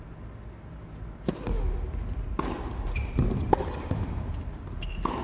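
Tennis rally on an indoor court: a few sharp racket-on-ball strikes about a second apart, starting about a second in, with short squeaks of shoes on the court surface between them.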